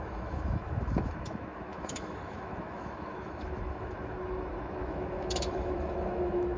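Steady low background rumble with a few sharp metallic clicks, about four spread across several seconds, as the new oxygen sensor is tightened into the exhaust pipe.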